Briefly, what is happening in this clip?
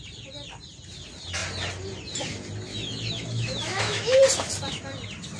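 A flock of Siamese (ayam Siam) chickens clucking.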